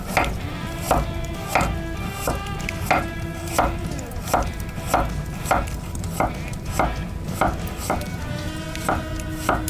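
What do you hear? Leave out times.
Chef's knife slicing a carrot into rounds on an end-grain wooden cutting board.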